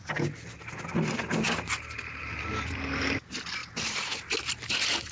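A sharp knock, then a few softer knocks, scraping and plastic rustling: the handling sounds of red colour powder being emptied from a plastic bag into a bucket of water to mix tile colour.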